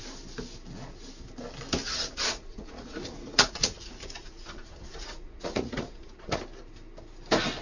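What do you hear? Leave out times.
Hands unwrapping and opening Panini Immaculate hobby boxes.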